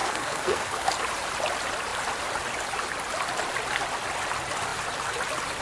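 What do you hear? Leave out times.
A small stream flowing steadily, an even, gentle babble of running water.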